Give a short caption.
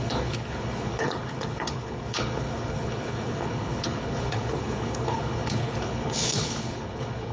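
Scattered metallic clicks and knocks of a socket wrench and spanner working on the rear wheel bearing hub bolts, a few of them sharper and louder, over a steady low hum.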